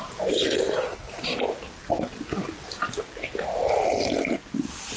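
Two people eating hot squid and radish soup from stainless steel bowls: wet slurping and chewing, with a few light clicks of a spoon against a steel bowl. There is a longer slurp about four seconds in, as the broth is drunk straight from the bowl.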